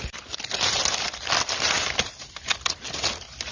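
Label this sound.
dry leaves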